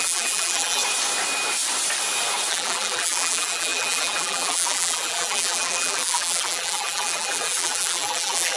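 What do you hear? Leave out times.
Automatic toothpaste tube filling and sealing machine running.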